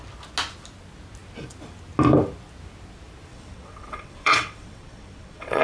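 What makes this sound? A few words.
screwdriver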